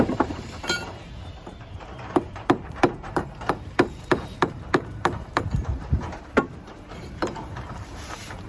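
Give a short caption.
Brick hammer striking a clay brick held in the hand, trimming it to shape.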